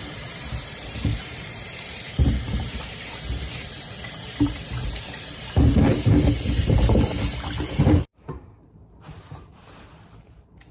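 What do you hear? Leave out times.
Kitchen tap running into a stainless steel bowl of raw sweet potatoes, with a few knocks as the potatoes are handled.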